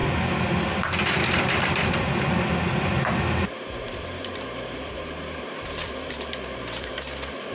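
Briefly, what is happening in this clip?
Raw chicken pieces frying in a wok of curry spice paste, with a wooden spatula scraping and knocking against the wok as they are stirred in.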